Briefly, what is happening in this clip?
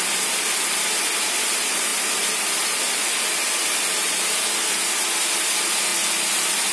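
Mayer & Cie S4 open-width circular knitting machine running.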